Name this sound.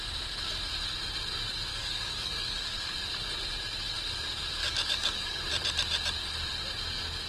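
outdoor ambience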